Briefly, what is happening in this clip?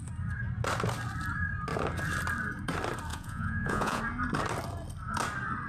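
Plastic packaging crinkling and crackling as it is handled.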